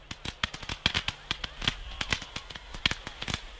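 Fireworks display: a rapid, irregular series of sharp bangs and cracks, several a second, as a volley of low fireworks with sparking trails is fired.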